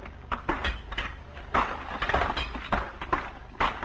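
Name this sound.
rock tools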